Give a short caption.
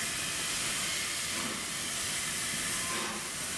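A steam locomotive venting steam in a loud, steady hiss.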